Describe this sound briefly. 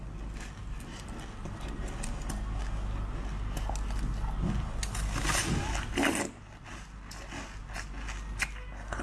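Close-miked mouth sounds of eating basil-seed ice.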